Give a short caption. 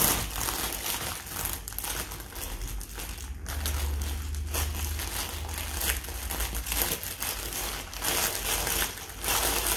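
Plush Dunkin' Munchkin box dog toy crinkling and rustling irregularly as a golden retriever puppy chews and paws at it, with louder flurries now and then.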